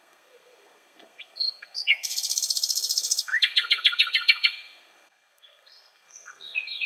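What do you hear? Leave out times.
A songbird singing at night: loud, varied phrases of rapid repeated notes, about seven phrases with short pauses between them.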